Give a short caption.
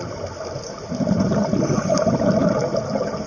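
A scuba diver breathing through a regulator underwater, heard from the camera.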